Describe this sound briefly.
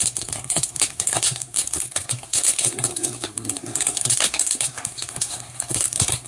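Wood fire crackling and popping in the fireboxes of a wood-fired salt-glaze kiln, with many irregular sharp crackles: the kiln's slow drying pre-fire.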